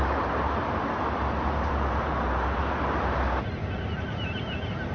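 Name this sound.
birds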